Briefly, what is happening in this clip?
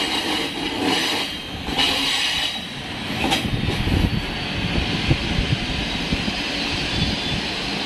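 Trenitalia regional passenger train, driving trailer leading, rolling slowly past alongside the platform as it comes into the station.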